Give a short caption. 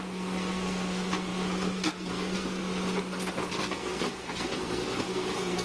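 Ditch Witch SK900 mini skid steer's engine running at a steady speed while the machine tracks and digs.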